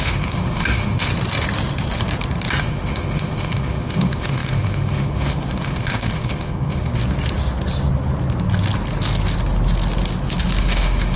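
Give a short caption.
Plastic model kit sprues clicking and a clear plastic bag crinkling as they are handled.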